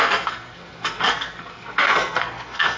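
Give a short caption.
Chopsticks and spoons clinking against stainless-steel bowls and a shallow stew pot at a meal: a string of separate, sharp clinks.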